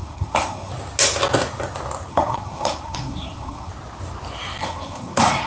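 Small plastic LEGO pieces clicking and tapping as they are handled and pressed onto a baseplate: a handful of separate sharp clicks, the loudest near the end.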